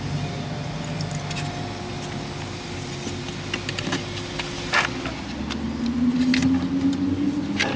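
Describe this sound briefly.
Thin LED wiring and a plastic T-splitter connector being handled inside a car door, with a few sharp clicks and light rattles, over a steady low hum.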